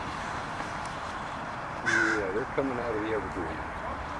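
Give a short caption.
Crows cawing while picking up peanuts, with cars going by on the street.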